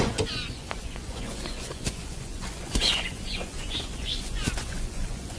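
Birds chirping on and off in short calls, some rising and one falling, over a faint outdoor background, with a few light clicks.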